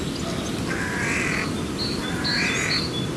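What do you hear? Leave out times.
A flock of birds at a feeding frenzy.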